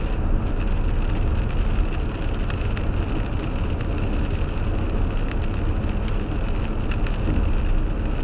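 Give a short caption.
Steady road and tyre noise of a car driving on a wet highway, heard from inside the cabin, with rain spattering on the windshield.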